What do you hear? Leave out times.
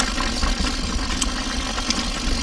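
Mountain bike riding down a rough downhill trail: a steady low rumble of wind and tyres on the camera, with a continuous hum and rattle of the bike throughout.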